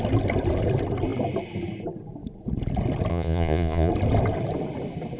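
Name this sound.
scuba regulator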